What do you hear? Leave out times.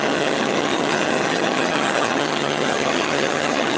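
BNSF freight locomotive's air horn sounding three blasts, long, short, long, as it approaches.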